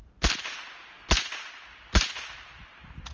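Three suppressed shots from a 300 AAC Blackout AR pistol with a 9-inch barrel and an AAC 762-SDN-6 silencer, firing 147-grain supersonic factory ammunition. The shots come a little under a second apart, each a sharp report followed by a fading echo.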